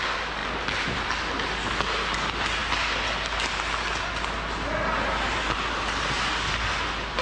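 Hockey game in play: a steady rink hiss of skates, with a few sharp knocks of sticks and puck.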